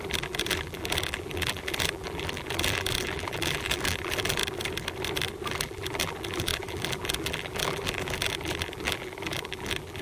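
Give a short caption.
Steady motor vehicle engine running at low speed, with rumble and wind buffeting on the microphone, from the vehicle carrying the camera along a rough gravel road.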